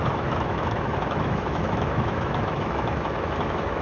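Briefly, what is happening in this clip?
Steady rumble of a moving vehicle, engine and road noise running evenly, with a couple of small knocks.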